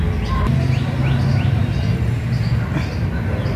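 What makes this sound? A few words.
bird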